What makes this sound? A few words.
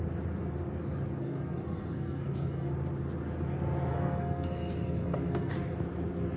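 mechanical hum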